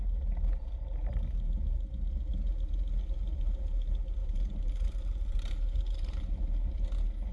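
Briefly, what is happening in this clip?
Many cruiser motorcycle engines running together in a pack, heard from one of the bikes, with a heavy, steady low rumble.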